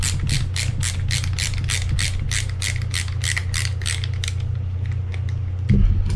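A screwdriver backing a screw out of the side plate of a Penn 320GTi levelwind reel, with rapid, even clicking at about five clicks a second that stops about four seconds in. Near the end come two sharp knocks, the first the loudest sound here.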